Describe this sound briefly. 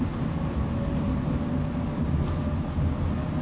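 Tram running along its rails, heard on board: a steady low rumble with a faint motor whine that rises and falls in pitch.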